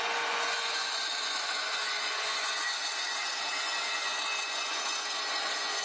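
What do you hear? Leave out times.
Standard circular saw fitted with a diamond blade, cutting a shallow control joint (about 1/8 inch wide, 3/8 inch deep) into a concrete slab. It runs steadily under load, a constant motor whine over the grinding noise of the blade in the concrete.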